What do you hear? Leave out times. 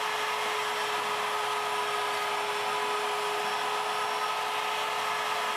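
Router spindle on a ShapeOko CNC mill running at speed and cutting MDF, a steady high whine that holds its pitch throughout, over the hiss of the vacuum pulling sawdust through the dust shoe.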